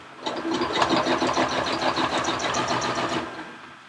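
Domestic sewing machine stitching a line of free-motion quilting: it starts about half a second in, runs at a steady speed with a rapid, even needle rhythm for about three seconds, then slows to a stop near the end.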